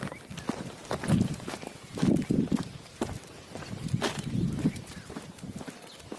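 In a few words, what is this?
handling noise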